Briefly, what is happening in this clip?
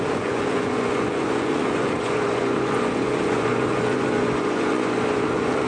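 Motorboat engine running steadily, heard from aboard the moving boat, a constant hum over the rush of water and wind.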